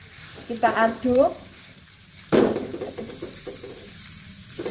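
Shredded young papaya sizzling in hot oil in a wok while a wooden spatula stirs and scrapes it, with one sharp knock against the pan about two and a half seconds in.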